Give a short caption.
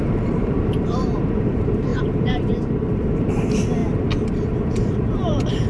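Steady low road and engine rumble inside a moving car's cabin.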